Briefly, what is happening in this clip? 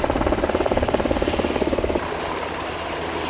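MH-60S Seahawk helicopter running steadily, its rotor and engines heard in flight and in a low hover over water.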